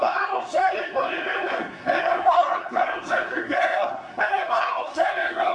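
A man's voice preaching in a loud, chanted shout, in short held phrases about once a second with breaks between them, too sung-out for the words to come through.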